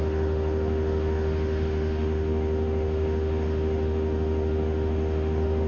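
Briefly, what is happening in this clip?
Bass boat's outboard motor running steadily at cruising speed, one constant engine tone over a low hum.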